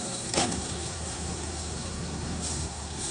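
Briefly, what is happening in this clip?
Chicken pieces sizzling on a gas grill's grates.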